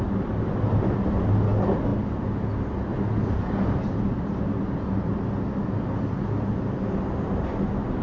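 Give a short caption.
Onboard running sound of a JR West 321 series electric train with a Toshiba IGBT inverter: steady rumble of wheels on rail, with scattered clacks over rail joints.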